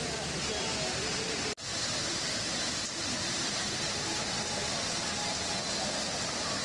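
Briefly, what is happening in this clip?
Steady noise of traffic on a flooded, rain-soaked road: tyres hissing and splashing through standing water and vehicle engines running, broken by a few brief dropouts.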